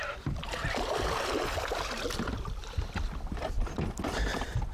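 Water splashing and sloshing against the side of a fishing boat as a hooked musky is played near the boat, with scattered knocks and thumps on the hull. The splashing is strongest in the first half.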